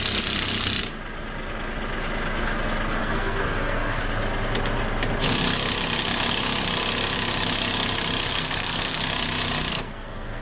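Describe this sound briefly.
Heavy truck diesel engine running hard with a loud rapid clatter.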